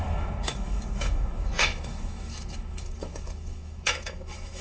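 Several sharp clicks of a copper coin and small capped bottles being handled and set down on a tile floor, the loudest a little under two seconds in. A low steady hum runs underneath.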